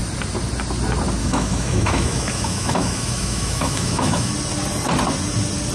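Metal hand tools clinking and knocking in a steel tool-cart tray as they are picked up and moved, in scattered clicks with the loudest clank about four and a half seconds in, over a steady low hum.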